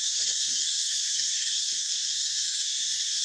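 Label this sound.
insects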